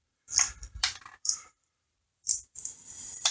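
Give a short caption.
Light clicks and taps of CR2032 coin cells being poked out of a small 3D-printed plastic battery-and-switch holder: about half a dozen scattered sharp clicks with short gaps between them.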